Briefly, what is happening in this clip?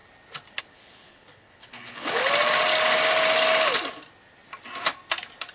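Pfaff 1222 sewing machine stitching through five layers of denim.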